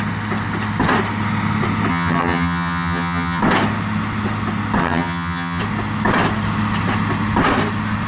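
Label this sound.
pile driver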